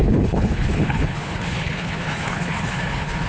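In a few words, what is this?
wind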